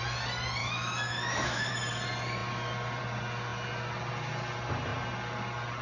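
Steady low mechanical hum of a restroom's ventilation, with a rising whine during the first two seconds and a single knock about five seconds in.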